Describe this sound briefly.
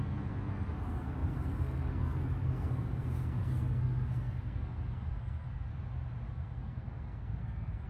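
Steady engine and road noise of a car, a low hum with a broad rush over it.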